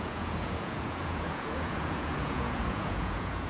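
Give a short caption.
Street traffic.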